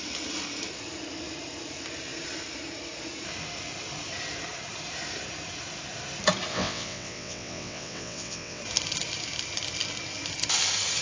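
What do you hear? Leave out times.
An egg omelette frying in a pan, a steady sizzle.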